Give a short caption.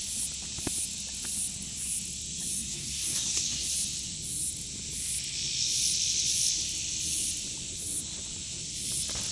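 A dense summer insect chorus.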